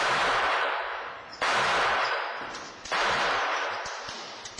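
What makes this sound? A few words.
gunshot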